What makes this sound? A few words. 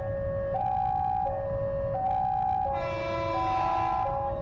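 level crossing alarm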